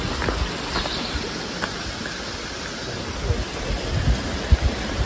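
Walking on a woodland footpath: irregular low thumps of footsteps and a handheld camera being carried, over a steady rushing background, with a few faint bird chirps.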